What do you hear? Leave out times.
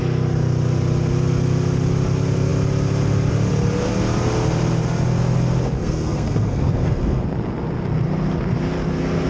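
A Bomber-class dirt track race car's engine, heard from inside the cockpit at racing speed. It is loud throughout.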